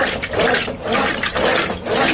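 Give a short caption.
Brastemp Ative! BWP11 top-load washing machine agitating its load in the rinse water: rhythmic sloshing and churning of water and wet clothes in the tub, swelling and easing in a steady cycle.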